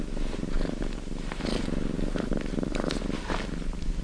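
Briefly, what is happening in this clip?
Domestic cat purring steadily.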